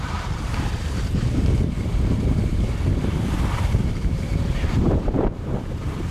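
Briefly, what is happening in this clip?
Wind buffeting the camera's microphone as the skier descends at speed, a steady low rumble.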